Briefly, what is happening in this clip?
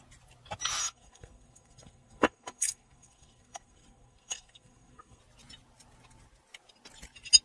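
Cordless power driver spinning in about six short bursts with a whine, backing out the screws that hold TO-3 output transistors to an aluminium heatsink.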